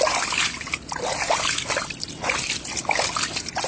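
Hand groping through a mud hole full of muddy water: wet squelching and sloshing with a quick, irregular run of small splashes and gurgling plops.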